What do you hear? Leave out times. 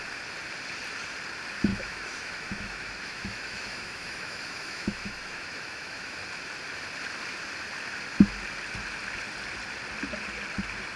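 Steady rushing of whitewater from a river's standing surf wave.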